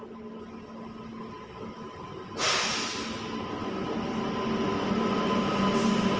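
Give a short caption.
Express passenger train running through a station behind an Indian Railways locomotive.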